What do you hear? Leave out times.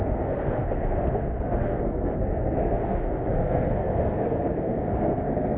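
Wind buffeting the microphone: a loud, steady, deep rushing noise.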